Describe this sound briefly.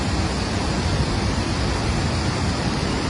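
Steady, unbroken rushing noise of a flash flood in the rain, picked up by a phone's microphone outdoors; it starts abruptly a moment in.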